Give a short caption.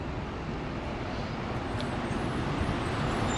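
Road traffic noise: a steady low rumble with a few faint clicks.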